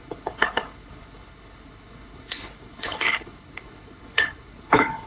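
Metal spoon clinking against a glass measuring jug as ground spices are spooned in: a few quick clinks, a pause, then a string of separate taps, the last one ringing briefly.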